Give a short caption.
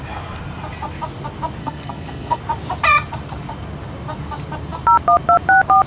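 Mobile phone keypad tones as a number is dialled.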